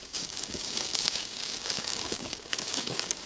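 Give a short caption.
Dry pine-forest litter of needles, twigs and leaves rustling and crackling, with many small irregular crackles as it is trodden on or handled.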